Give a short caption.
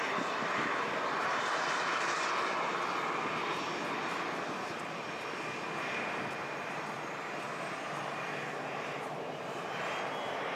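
Turbofan engines of a China Eastern Airbus A321 airliner running as it rolls along the runway.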